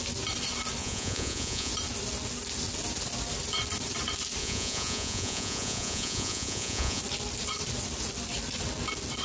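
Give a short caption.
Seafood fried rice sizzling in a hot stone bowl while two metal spoons stir and scrape it, with frequent sharp clicks of the spoons against the bowl.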